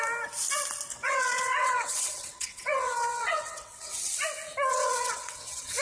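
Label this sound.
dog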